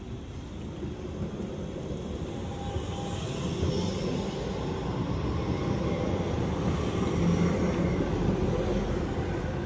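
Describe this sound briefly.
City tram running on street track.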